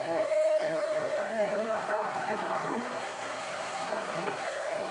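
A small electric appliance motor running steadily: an even whine over a rushing air noise, with no change in speed.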